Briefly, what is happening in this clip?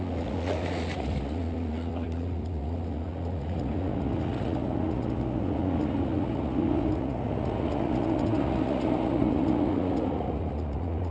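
An off-road vehicle's engine running as it drives along a snowy dirt track.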